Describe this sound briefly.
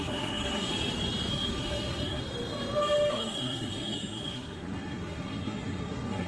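Heavy road traffic with buses passing.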